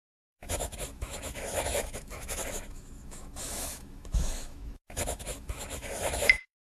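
Marker writing on a board: scratchy strokes that start about half a second in, with short breaks about five seconds in and again near the end.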